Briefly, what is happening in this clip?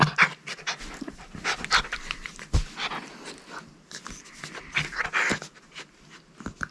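Samoyed puppy panting while it play-bites on a shaggy blanket, with short rustles in between.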